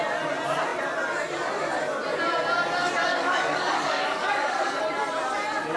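Many voices talking at once and overlapping, a low murmur of a congregation with no single voice standing out.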